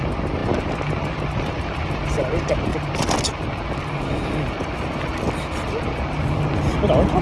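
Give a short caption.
Riding noise from an e-bike: tyres rolling on asphalt and wind on the microphone, with a faint low motor hum that comes and goes.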